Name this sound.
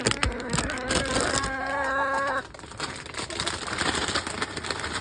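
chicken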